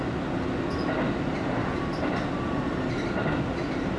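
Train running along the line, heard from inside the carriage: a steady rumble with a short clack about once a second.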